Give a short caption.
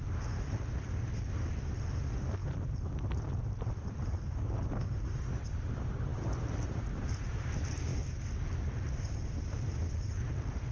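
Wind buffeting a helmet-mounted camera's microphone during a fast ski descent, a loud steady low rumble, with skis hissing and scraping over groomed snow.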